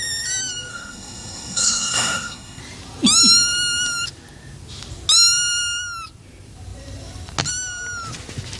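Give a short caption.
Kittens meowing repeatedly.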